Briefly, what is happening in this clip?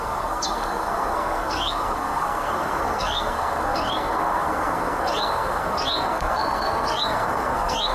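Small songbird singing outdoors.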